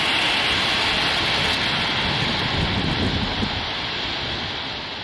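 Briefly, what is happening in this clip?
CFR class 60 diesel-electric locomotive running under power as it moves passenger coaches, its engine and the rolling wheels heard over the rails.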